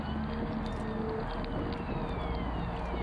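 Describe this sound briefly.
A dense, loud sound collage of several overlapping emergency sirens wailing up and down over a thick noisy rumble.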